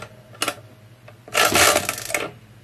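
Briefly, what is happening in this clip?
Marchant XL pinwheel mechanical calculator being worked by hand: its number-setting levers click and its crank is turned through a rotation to add, making a series of metallic clunks and rattles. Some clunks leave a brief ringing after them.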